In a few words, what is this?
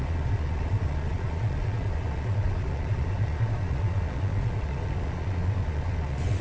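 hum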